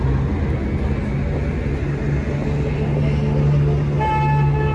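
Street traffic with a steady low engine hum; near the end a vehicle horn sounds once, held for under a second.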